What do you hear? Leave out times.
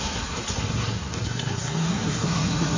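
A motor vehicle's engine running.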